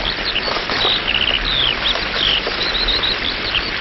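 Small birds chirping: a scatter of short, high twitters and chirps over a faint background hiss.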